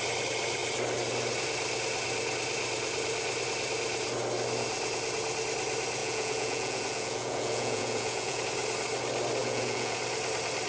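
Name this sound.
belt sander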